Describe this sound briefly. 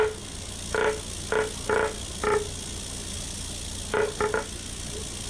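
Candle-heated tin-can thermoacoustic (rice) engine buzzing in about a dozen short, unevenly spaced spurts as its vibrating membrane drives the hand-held linear generator, which makes very little electricity.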